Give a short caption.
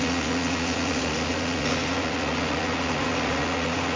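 CNC mill's spindle driving a 1/8-inch carbide end mill through a deep slot in 304 stainless steel, 175% of the tool's diameter deep, under flood coolant. A steady hum with one clear pitch over the hiss and splash of the coolant.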